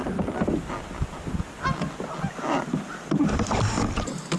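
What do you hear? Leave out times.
Geese honking repeatedly.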